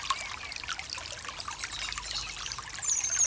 Court-St.-Étienne, Belgique - A river
A small river, called "Le Ry d'Hez".